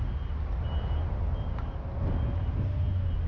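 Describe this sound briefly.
Steady low engine rumble.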